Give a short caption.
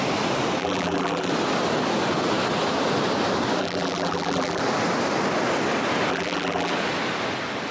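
Ocean surf: waves breaking and washing up a sandy beach in a steady rush.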